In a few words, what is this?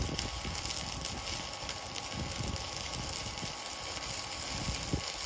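welding arc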